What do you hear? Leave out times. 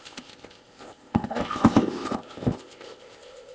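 Handling noises as a beehive is worked.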